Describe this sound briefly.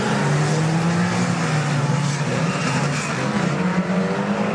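A pack of banger racing cars' engines running and revving around the track, several engine notes rising and falling together as the cars lap. A few sharp knocks stand out now and then.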